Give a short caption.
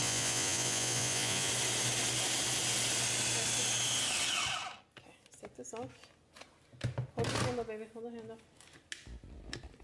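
Electric food processor running steadily with a faint high whine as it blends thick, gelled homemade dishwasher detergent smooth.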